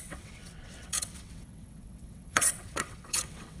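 About five short, sharp metal clicks and clinks, spaced unevenly, as a wrench is worked on the nut of a screw-type pulley installer tool to loosen it.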